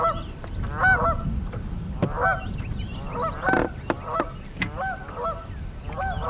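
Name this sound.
goose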